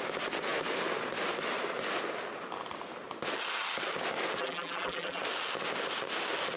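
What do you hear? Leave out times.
Fireworks display: dense, rapid crackling with many sharp cracks.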